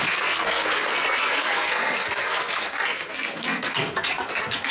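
A classroom of schoolchildren applauding. It starts abruptly and loud, then thins out into more scattered, separate claps toward the end.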